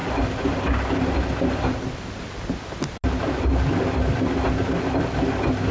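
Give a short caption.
Miele Softtronic W 435 front-loading washing machine on a delicates wash, its drum turning with a steady motor hum while water and suds slosh and splash inside.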